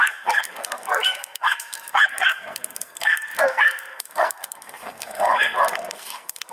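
Dogs (a giant schnauzer, a Jack Russell terrier and a pit bull–boxer mix) barking and yipping in rough play, about a dozen short, sharp barks in quick succession.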